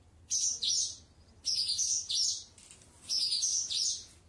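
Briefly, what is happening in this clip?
A caged lark singing: a long run of short, varied high chirps and trills, phrase after phrase with brief pauses between them.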